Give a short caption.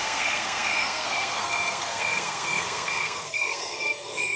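TS-21 turbostarter gas turbine, run as a small jet engine on degreaser, spooling down.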